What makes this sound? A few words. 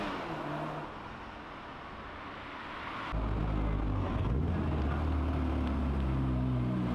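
car engine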